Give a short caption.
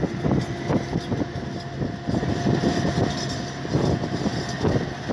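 A road vehicle in motion: a steady engine and road rumble with frequent irregular knocks and rattles.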